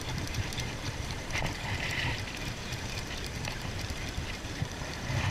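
Spinning reel being cranked to retrieve line, a faint whir with a few small clicks, over a low rumble.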